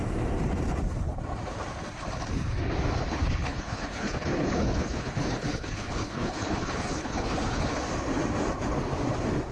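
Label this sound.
snowboard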